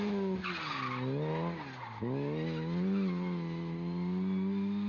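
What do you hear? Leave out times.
Opel Adam Cup rally car's engine worked hard.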